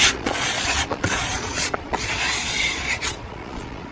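Scratchy rubbing and rustling sounds in several short strokes, from hands handling weathered wood or from clothing.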